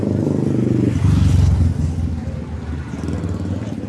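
A motorcycle engine passing close by on the street, loudest about one and a half seconds in, then fading away.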